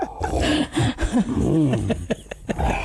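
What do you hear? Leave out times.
A person's voice.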